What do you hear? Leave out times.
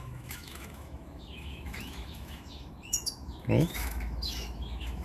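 Wings fluttering inside a wooden-and-wire cage trap holding a European goldfinch, with a few sharp knocks against the cage. Small birds chirp in short rising-and-falling calls.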